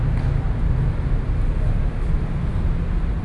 Qiyan Station, Taipei - Platform
Platform, Sony PCM D50 + Soundman OKM II
北投區, 台北市 (Taipei City), 中華民國, 4 June 2013